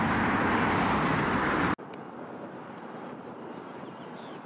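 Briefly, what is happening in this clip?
Emergency vehicles on the road.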